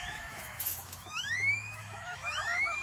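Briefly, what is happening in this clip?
Gamefowl roosters crowing and hens clucking, several calls overlapping.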